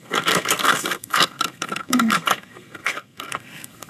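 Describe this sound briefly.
Clicks and taps of a die-cast toy stock car and a plastic playset being handled.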